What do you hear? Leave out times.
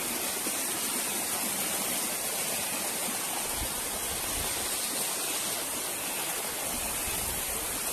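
Shallow rocky stream running and splashing over stones, a steady close rush of water.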